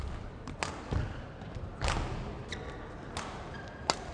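Badminton singles rally: sharp cracks of racket strings striking the shuttlecock, four hits roughly a second apart, over the low hum of an indoor hall.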